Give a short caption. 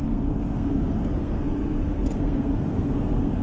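Steady road noise of a car driving through a road tunnel, heard from inside the cabin: an even, low drone of tyres and engine that does not change in level.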